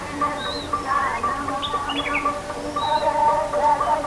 Nullatanni, Munnar, Kerala, India - dawn in Munnar - over the valley 2
dawn in Munnar - over the valley 2
6 November, ~06:00